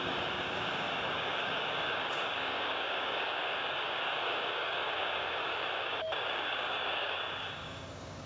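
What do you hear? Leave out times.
Amtrak GE P42DC diesel locomotives running past at close range.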